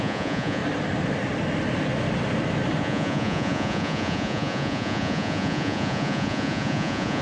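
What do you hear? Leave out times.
Touchless car wash dryer blowers running steadily at full power: a loud, even rush of air with a faint steady whine.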